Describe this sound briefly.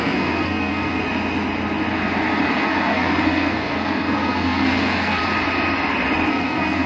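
Diesel engines of a Hitachi excavator and a tractor running steadily, a low engine hum with a faint thin steady whine above it.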